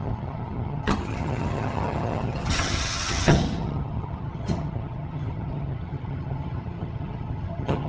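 High-frequency blister welding and cutting machine running a cycle over a steady low hum. A sharp click comes about a second in, then a loud hiss lasts about a second and ends in a knock as the press works, followed by two more clicks.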